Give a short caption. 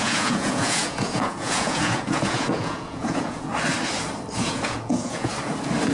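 Cardboard and foam packaging being handled, rustling and scraping irregularly with scattered sharp clicks and knocks, as a sheet-metal inverter mounting bracket is lifted out of the box.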